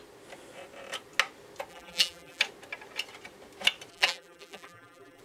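Irregular light clicks and snaps of plastic wire connectors being worked loose and unplugged from a circuit board, about a dozen over a few seconds, over a faint steady hum.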